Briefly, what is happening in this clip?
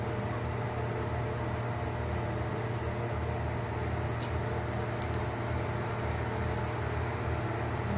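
Steady low mechanical hum at an even level.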